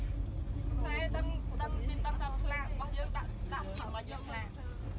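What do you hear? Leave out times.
Women passengers chatting in a minibus cabin, over the low, steady rumble of the bus's engine.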